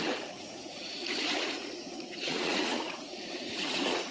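Breaded walleye fillets frying in hot oil in a pan: a steady sizzle that swells and eases about once a second.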